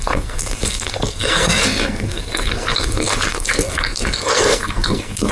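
Two people biting into and chewing chicken legs close to the microphone, a run of many short, irregular mouth clicks.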